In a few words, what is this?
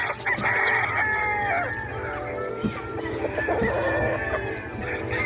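rooster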